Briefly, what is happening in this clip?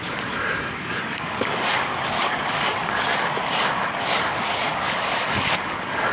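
Steady outdoor hiss with many scattered clicks and knocks from a handheld camera being moved about.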